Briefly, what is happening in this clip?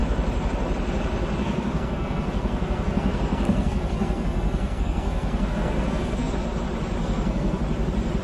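Formation of helicopters led by a CH-47 Chinook tandem-rotor helicopter flying overhead, the rotor blades beating in a steady, rapid throb.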